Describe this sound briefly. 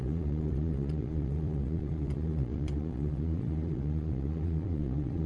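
Steady low cabin rumble of an Airbus A321-200 on final approach, the noise of airflow and engines heard from a seat by the wing, with a faint steady hum running through it.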